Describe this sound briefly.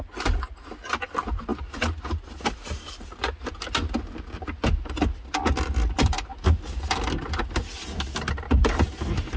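Hands working plastic car interior trim and wiring.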